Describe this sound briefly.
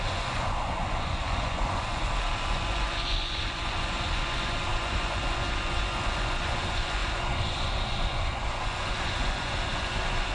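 Aprilia RS two-stroke AM6 engine with an 86 cc aluminium cylinder kit, ridden at steady cruising speed, its drone under heavy wind noise on a helmet-mounted camera.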